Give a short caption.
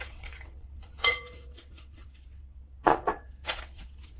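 Metal spoon stirring sugar into yogurt and oil in a glass bowl, scraping and clinking against the glass.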